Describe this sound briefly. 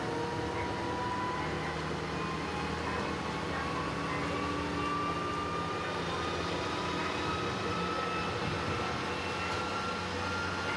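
Diesel railcar heard from inside the passenger cabin while under way: a steady low rumble of the running train with an engine and transmission whine that rises slowly in pitch as the car gathers speed.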